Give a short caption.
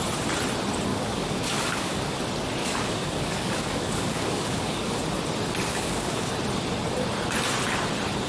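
Steady rush of water spilling over the infinity pool's edge into its overflow channel, with a few short louder moments.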